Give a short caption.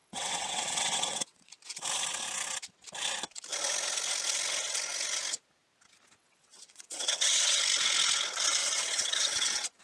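Hand-sanding steel pincers: abrasive paper on a wooden stick rubbed back and forth over the metal in runs of strokes broken by short pauses.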